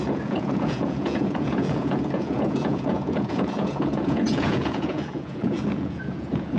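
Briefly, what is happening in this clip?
Small kiddie roller coaster train running around its track, its wheels rattling steadily with scattered sharp clacks.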